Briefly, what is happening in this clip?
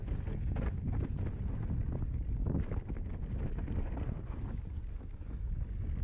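Wind buffeting the microphone of a camera riding on a mountain bike, over the rumble and rattle of the bike descending a rough dirt trail.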